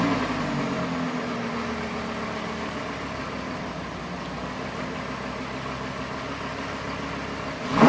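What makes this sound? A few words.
car engine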